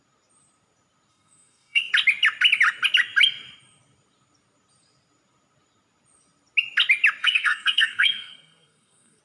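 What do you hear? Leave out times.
Caged decoy bulbul (merbah lekir) calling in short bursts of fast chattering notes.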